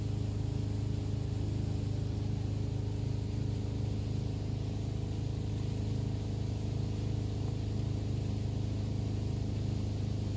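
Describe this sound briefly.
Towboat's engine running steadily under way, a low even drone, with the rush of the boat's wake and spray over it.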